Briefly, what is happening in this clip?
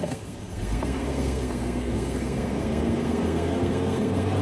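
Car heard from inside the cabin, idling quietly at a standstill.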